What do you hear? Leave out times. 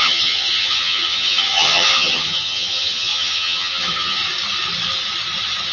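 Diced pumpkin sizzling in a pan as it is stirred with a spatula.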